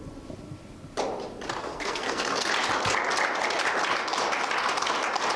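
Congregation applauding, beginning about a second in after a single knock at the start.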